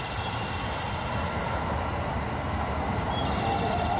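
Marine Liner electric train of 5000 series and 223 series 5000 subseries cars at a station platform, with a steady low rumble. A set of steady high tones is heard at the start, fades, and returns about three and a half seconds in.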